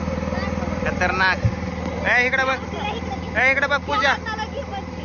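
Boat motor running steadily. A high voice calls out in short phrases about half a dozen times over it.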